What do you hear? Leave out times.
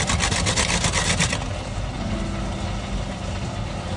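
Fresh ginger being grated on a stainless-steel box grater.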